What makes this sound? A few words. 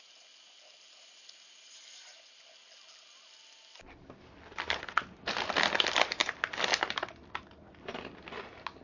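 plastic bag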